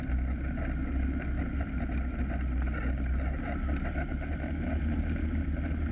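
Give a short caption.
ATV engine running steadily while riding along a dirt trail, heard close up from the machine the camera is mounted on.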